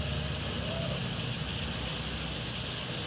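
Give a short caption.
A wood fire burning under a pot with a steady rushing noise. After a cut, a much quieter stretch with a few faint short ticks. After another cut, a handheld gas torch hisses steadily as its flame singes the skin of a plucked duck.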